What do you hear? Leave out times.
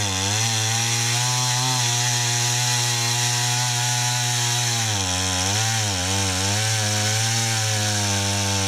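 Husqvarna 395XP two-stroke chainsaw with a four-foot bar on an Alaskan chainsaw mill, running at full throttle while ripping a slab lengthwise through a log.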